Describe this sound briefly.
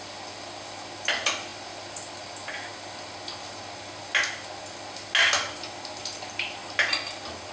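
Batter-coated apricots frying in hot oil in a pan, a steady sizzle, with scattered sharp clinks of a spoon against the pan and the batter bowl.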